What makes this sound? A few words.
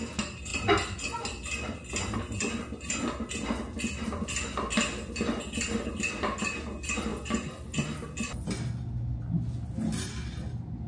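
clinking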